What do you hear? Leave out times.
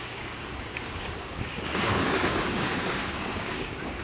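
Small surf waves washing up on a sandy beach, with wind buffeting the microphone.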